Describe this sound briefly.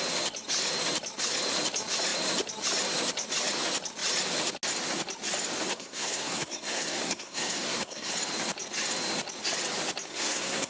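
Paper cup bucket forming machine running at production speed.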